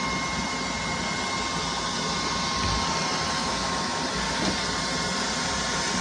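Neato Botvac D80 robot vacuum running as it moves across the floor: a steady whirring noise with a thin, steady high whine over it.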